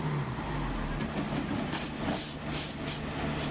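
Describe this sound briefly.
Heavy diesel engine idling steadily.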